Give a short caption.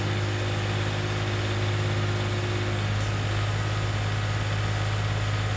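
Wado SS215 tracked snowblower running steadily while it throws snow from its chute.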